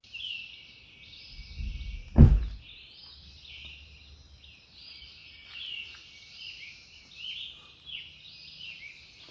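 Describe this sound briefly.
Dawn chorus of several songbirds in woodland, with many short high chirping notes overlapping steadily throughout.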